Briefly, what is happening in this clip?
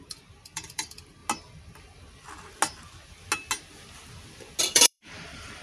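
Metal spoon clinking against a stainless steel bowl as a fish curry is stirred and the pieces pushed into place: a string of sharp, separate taps.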